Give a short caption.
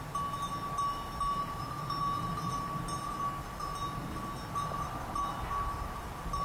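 Sheep bells of a grazing flock clinking and jingling almost without pause, one bell's tone ringing on steadily under irregular higher clinks.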